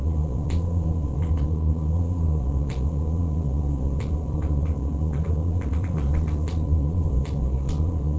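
Room tone: a steady low hum with a faint constant tone running through it, and scattered light clicks every second or so.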